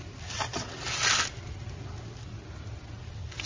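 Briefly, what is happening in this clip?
Dry fallen leaves rustling and crunching underfoot in a few short, irregular bursts.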